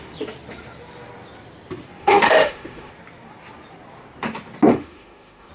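Plastic blender jar and utensil knocking against a metal baking pan while the batter is emptied out: a short clatter about two and a half seconds in and a single sharp knock near five seconds.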